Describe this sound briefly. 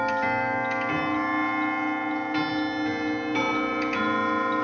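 W&H triple-fusee mantel clock chiming on its bells and gongs. Struck notes ring on and fade slowly.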